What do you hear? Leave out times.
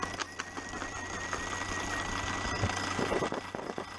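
Small jaw crusher running: a steady machine hum with a dense, fast crackle of stone chunks being cracked between the toothed jaws.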